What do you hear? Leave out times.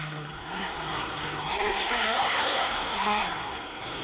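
Radio-controlled model buggy's small engine revving up and down over and over as it is driven.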